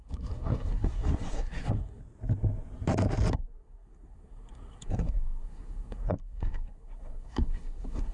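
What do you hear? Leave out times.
Irregular scraping, rubbing and knocking of a handheld GoPro camera pushed along against plastic mesh and concrete roof tiles, with a low rumble of handling noise on its microphone.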